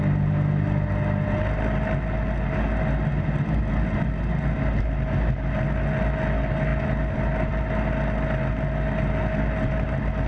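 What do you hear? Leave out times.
Jet boat running under way at steady speed, its engine and water jet giving a constant drone over rushing water and spray.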